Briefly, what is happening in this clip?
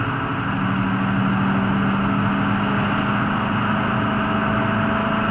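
Ford GT cruising, heard from inside the cabin: a steady engine hum under an even hiss of road and wind noise.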